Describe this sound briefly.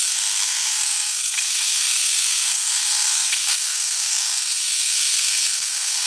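Table saw running.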